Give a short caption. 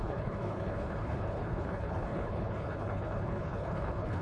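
Steady, even drone of the Comco Ikarus C42C ultralight's engine and propeller in flight, heard from inside the cockpit.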